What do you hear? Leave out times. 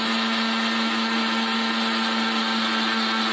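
Electric mixer grinder running at a steady speed, grinding ginger and garlic into a paste.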